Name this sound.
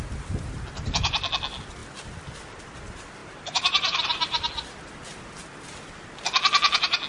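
goat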